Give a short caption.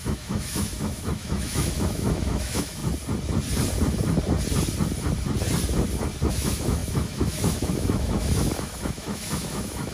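LSWR T3 class 4-4-0 steam locomotive No. 563 running under steam, heard from its footplate: a steady, even rhythm of exhaust chuffs over the rumble of the wheels on the rails.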